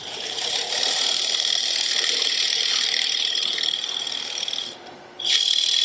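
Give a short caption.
Wood lathe running while a hand-held turning tool cuts into the spinning wood, deepening a recess for a jar lid to fit.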